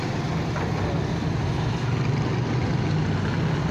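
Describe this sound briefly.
A motor vehicle engine running steadily, a constant low hum with no revving.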